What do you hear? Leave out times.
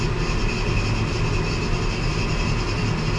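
Steady mechanical rumble and low hum inside an enclosed gondola of La Grande Roue de Montréal Ferris wheel as it turns.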